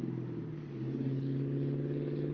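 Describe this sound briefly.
1999 Mustang GT's 4.6-litre two-valve V8 through a Borla Stinger S-type cat-back and catted X-pipe, downshifting 4th to 3rd to 2nd and engine braking.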